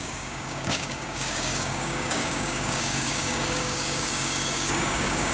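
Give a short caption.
Side-loading garbage truck idling at the kerb while its hydraulic arm lifts and tips wheelie bins into the body.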